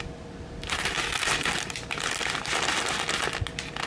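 Small clear plastic zip bag of rhinestone drills crinkling as it is handled, a dense crackle starting about a second in.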